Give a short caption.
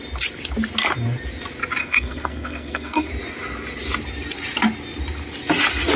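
Scattered light clicks, knocks and clinks.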